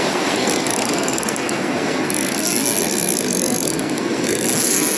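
Trabuco Xenial 3500SW spinning reel working against a hooked corvina: a steady, fast clicking of its mechanism.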